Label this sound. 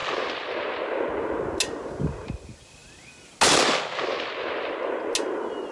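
rifle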